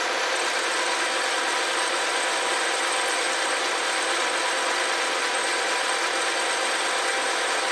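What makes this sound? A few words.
metal lathe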